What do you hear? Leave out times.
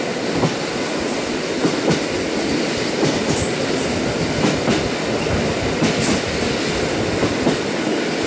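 Lilac limited express electric train running along the line, heard from inside the passenger carriage: a steady rumble with frequent sharp clicks from the wheels on the track.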